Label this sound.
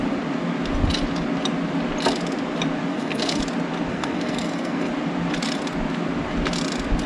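ratchet wrench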